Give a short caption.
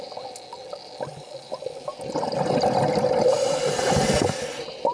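Scuba diver breathing through a regulator underwater.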